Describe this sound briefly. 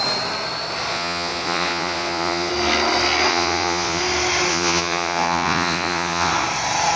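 Blade 500 X electric RC helicopter's motor and rotors whining at a steady pitch.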